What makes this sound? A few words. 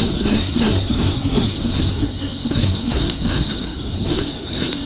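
knife on wood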